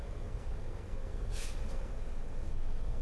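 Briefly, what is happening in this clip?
A few scattered key and trackpad clicks on a MacBook Pro, over a steady low rumble with a faint hum.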